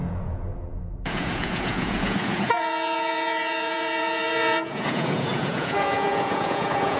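Train running, with its horn sounding for about two seconds in the middle and a fainter horn blast again near the end.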